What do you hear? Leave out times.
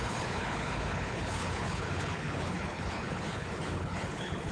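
Yellow subway work train running through an underground station: a loud, steady rumble of wheels and running gear on the rails.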